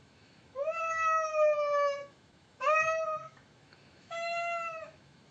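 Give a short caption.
A young ginger stray cat, caged overnight after her spay surgery, meows over and over.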